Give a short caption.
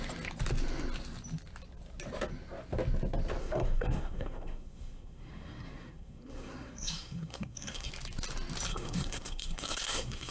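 Rustling and crinkling of a trading-card hobby box's wrapping and its foil card packs being handled and torn open, with scattered clicks and crackles.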